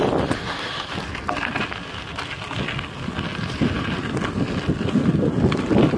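Wind buffeting the microphone, an uneven rumbling noise that grows louder toward the end, with one sharp click about a second in.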